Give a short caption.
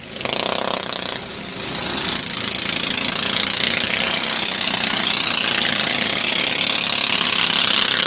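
A pack of dirt-track racing karts with small single-cylinder four-stroke engines running hard.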